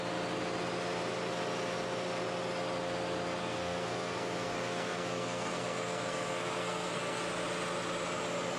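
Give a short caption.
A BMW N52 3.0-litre inline-six in a 328i running steadily on a chassis dyno.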